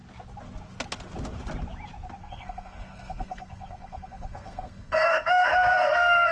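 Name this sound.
rooster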